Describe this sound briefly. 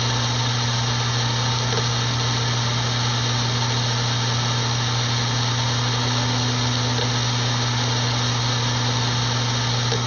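Seagate Barracuda 7200.10 hard drive spinning at 7200 rpm, a steady low hum with hiss and no clicks or grinding.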